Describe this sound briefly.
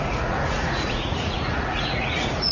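Many small birds chirping and twittering in short repeated calls.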